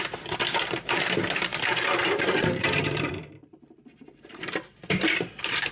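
Clear plastic parts bags rustling and crinkling as the kit's plastic body parts are handled. After a short quiet pause, a few sharp knocks follow near the end.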